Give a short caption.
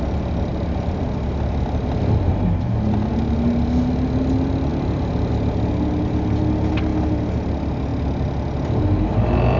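Caterpillar C13 ACERT diesel engine of an MCI D4500CL coach heard from inside the bus, running steadily.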